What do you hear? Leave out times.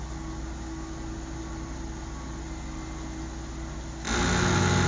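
Tuckerbilt T630 concrete carrier's diesel engine running steadily at idle, heard from the operator's seat.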